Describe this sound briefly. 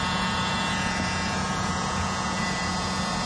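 Small electric motor of a paint-pouring spinner turning the canvas, giving a steady hum with a buzzing edge.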